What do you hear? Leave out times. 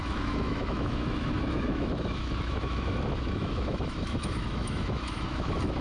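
Motorcycle engine running steadily under way on a rough dirt trail.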